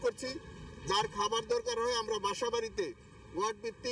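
A man speaking Bengali into reporters' microphones, in a statement to the press.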